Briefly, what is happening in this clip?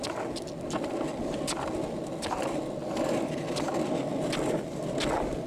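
Longboard wheels rolling fast on asphalt down a steep paved hill.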